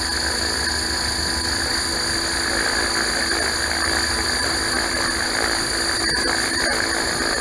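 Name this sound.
RC helicopter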